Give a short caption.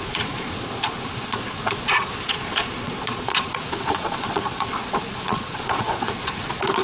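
Irregular sharp clicks and taps of hand tools on bolts and metal parts, from unscrewing the Kugoo M3 Pro electric scooter.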